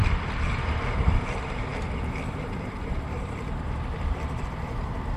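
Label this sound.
wind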